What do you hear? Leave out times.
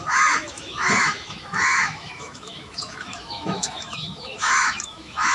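A bird calling repeatedly: a run of three calls, a pause.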